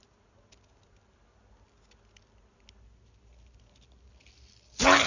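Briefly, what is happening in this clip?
Plum tree leaves and twigs rustling against the microphone as it moves through the branches.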